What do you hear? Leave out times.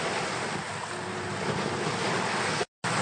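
Wind and waves.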